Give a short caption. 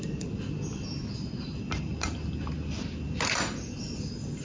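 A few faint clicks and taps from metal kitchen tongs handling a topped croffle, over a low steady room hum.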